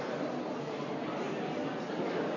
A group of people is talking in flemish, you can not hear exact words only distant chatter.
murmuring, distant, ambience, murmur, chatter, indistinct, crowd, people, voices, talking